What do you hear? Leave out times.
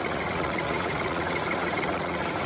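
Toy tractor's motor running steadily as the tractor drives along, an even mechanical drone with a constant high whine.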